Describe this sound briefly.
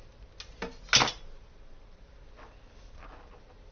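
Aluminium bottom case of a 13-inch unibody MacBook Pro being lifted off by hand after its screws are out: a few light clicks and taps.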